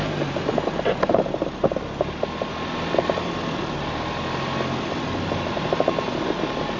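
Ford Bronco crawling slowly over a rocky off-road trail, heard from inside the cab: a steady low engine and drivetrain drone, with scattered clicks and knocks as the tyres go over rocks.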